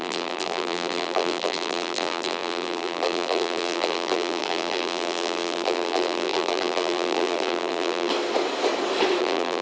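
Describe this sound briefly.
JR West 115 series three-car electric train passing close by, its wheels clicking and knocking over rail joints and points.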